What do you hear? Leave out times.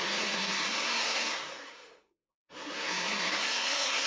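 Countertop blender running in four separate bursts, blending chopped ginger with water. The motor spins up at each start.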